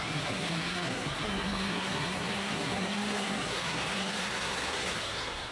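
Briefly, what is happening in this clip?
Mitsubishi Pajero's engine under way, its revs holding and stepping through the gears, over steady road and wind noise.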